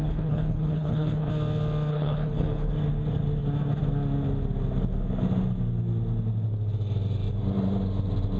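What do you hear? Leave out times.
Nissan 240SX race car's engine at racing speed, heard on board: its pitch climbs through the revs and drops back several times as the car accelerates, lifts and shifts.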